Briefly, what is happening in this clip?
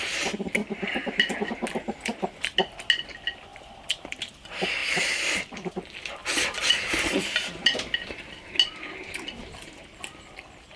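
Noisy eating from a bowl.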